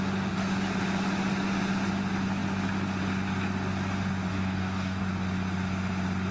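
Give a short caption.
Komatsu D53P bulldozer's diesel engine running steadily.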